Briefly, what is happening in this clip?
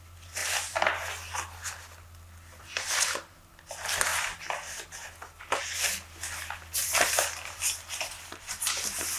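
Newspaper pages being turned and handled, crisp rustling and crinkling in repeated bursts with short pauses between.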